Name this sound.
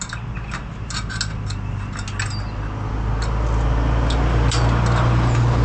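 rigging hardware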